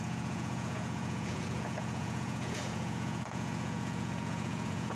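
An engine running steadily at idle, a constant low hum, with a few light metallic clicks as the parts of a hydraulic pump regulator are handled.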